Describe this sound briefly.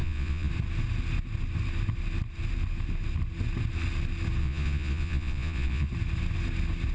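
Bass boat under way at speed: a steady loud rumble of wind buffeting the microphone, with the drone of the motor underneath.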